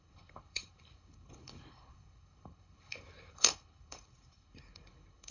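Small handling sounds of plastic objects: scattered light clicks and brief rustles, with one sharp click a little past three seconds in.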